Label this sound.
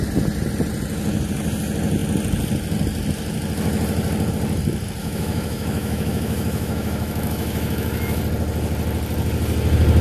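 engine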